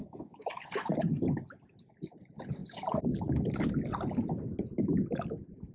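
Sea water splashing and dripping in irregular bursts as a small shark is lifted by hand out of the water into a kayak.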